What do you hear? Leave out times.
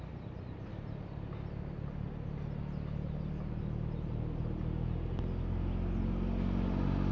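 A road vehicle driving past.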